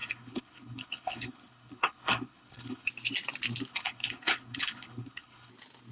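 Irregular small clicks and taps of craft supplies being handled on a tabletop, with two sharper taps about two seconds and four and a half seconds in.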